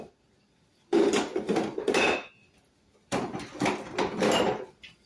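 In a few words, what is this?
human breath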